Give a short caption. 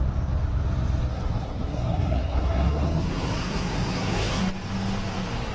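Pickup truck with a 6.6-litre Duramax LML turbo-diesel V8 driving slowly, heard through the open passenger window: a steady low engine and road noise.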